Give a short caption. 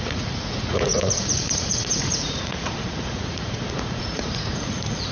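Wood campfire crackling.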